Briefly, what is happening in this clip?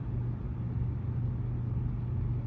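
A steady low hum with a faint even hiss.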